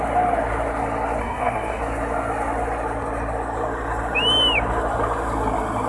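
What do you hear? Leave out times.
Tractor-driven wheat thresher running steadily.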